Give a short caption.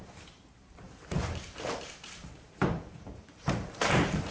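Karate blocks and strikes landing on arms and bodies in a two-person Uechi-ryu bunkai.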